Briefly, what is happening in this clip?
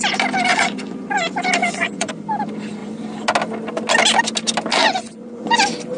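Corded jigsaw cutting through a thin beadboard panel.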